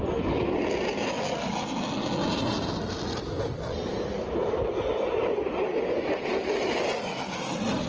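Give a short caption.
Military fighter jet flying low past the crowd.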